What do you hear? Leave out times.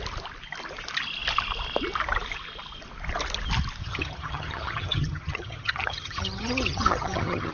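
Kayak paddling: a double-bladed paddle dipping and pulling through calm water with splashes and drips, and a few low thumps.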